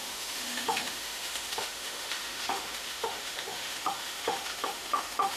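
Oil and vegetables sizzling in a hot pan as shredded chicken is scraped into it off a wooden cutting board with a metal spoon, the spoon knocking and scraping over and over, faster near the end.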